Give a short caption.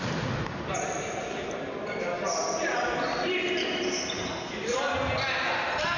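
Futsal play in a large sports hall: the ball being kicked and bouncing on the wooden floor in sharp knocks, with players shouting to each other.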